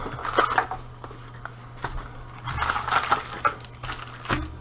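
Gloved hands handling a cardboard hobby box and foil card packs: fairly quiet crinkling and rustling with a few light knocks, the clearest one near the end.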